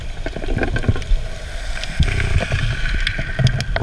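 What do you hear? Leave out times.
Underwater sound picked up through a GoPro's waterproof housing: a steady low rumble of water with scattered clicks and knocks.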